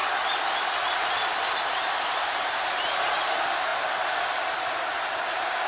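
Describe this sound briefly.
Basketball arena crowd cheering, a steady din of many voices at an even level.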